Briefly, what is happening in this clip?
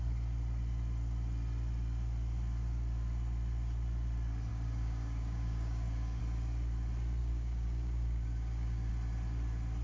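Kubota LX2610 compact tractor's three-cylinder diesel engine running steadily.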